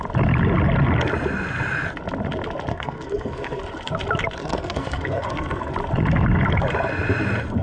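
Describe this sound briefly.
A scuba diver breathing underwater through a regulator.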